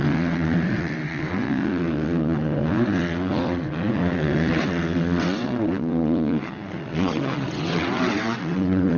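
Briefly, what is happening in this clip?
Kawasaki KX250F four-stroke single-cylinder motocross bike engine revving hard, its pitch rising and falling again and again as the throttle is opened and shut over jumps.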